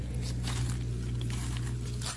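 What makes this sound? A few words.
footsteps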